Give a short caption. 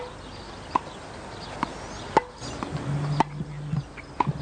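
Tennis rally.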